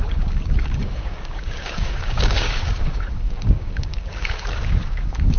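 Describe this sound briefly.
Wind rumbling on the microphone over the wash of shallow sea water.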